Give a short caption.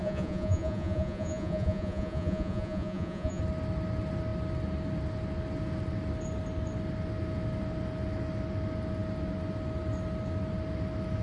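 Boeing 787 jet engines at takeoff thrust heard from inside the passenger cabin: a steady roar with a constant high whine, easing slightly as the airliner lifts off and climbs out.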